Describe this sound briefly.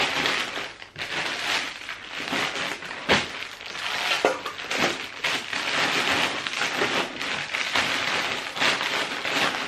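Plastic candy wrappers and sweet bags crinkling and rustling, with small knocks, as packs of chocolate bars are handled and packed into a cardboard box.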